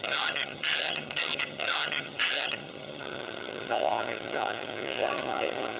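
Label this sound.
two-way radio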